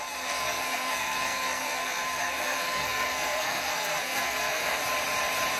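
Hand-held hair dryer blowing steadily: an even rush of air with a faint steady hum.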